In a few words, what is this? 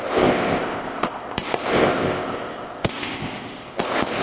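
firework battery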